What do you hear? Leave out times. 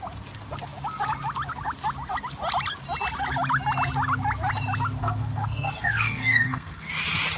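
Guinea pigs squeaking in rapid runs of short squeaks.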